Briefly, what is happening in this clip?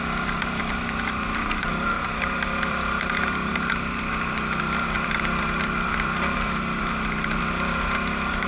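Polaris Scrambler 850 ATV's parallel-twin engine running on a rough dirt trail.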